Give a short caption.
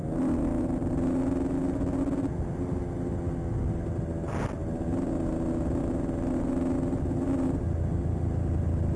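Honda CR85's 85cc two-stroke single-cylinder engine ridden hard, heard from a head-mounted camera: it revs up in repeated pulls, dropping in pitch between them.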